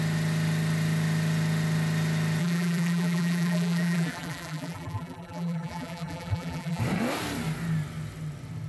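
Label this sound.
car engine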